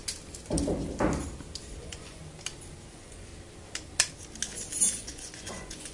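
Small sharp clicks and scrapes of a screwdriver working the terminal screw of a plastic miniature circuit breaker while a wire is fitted into its bottom terminal, with a couple of louder dull knocks about half a second in.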